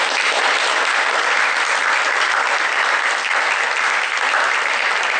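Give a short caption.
Audience applauding, many people clapping in a steady, dense patter.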